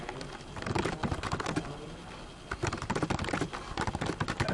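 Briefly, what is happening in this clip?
Typing on a computer keyboard: quick runs of key clicks broken by short pauses.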